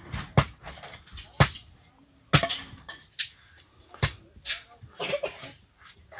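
Hatchet blows splitting firewood into kindling: sharp, separate wooden knocks about once a second, some harder than others.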